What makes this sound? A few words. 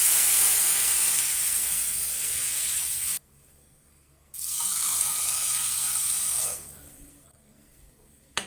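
water tap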